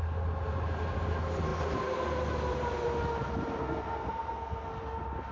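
Long-nose semi tractor with twin exhaust stacks, running bobtail without a trailer, passing on the highway and moving away. Its engine and tyres give a steady drone with a low rumble and a whine that slowly drops in pitch as it goes by.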